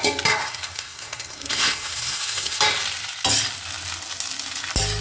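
Steel spatula stirring and scraping fried rice and paneer cubes in a steel kadhai, with a soft frying sizzle and a few metal-on-metal scrapes. A steady low hum starts suddenly near the end.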